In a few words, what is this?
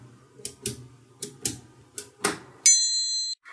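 magnetic balls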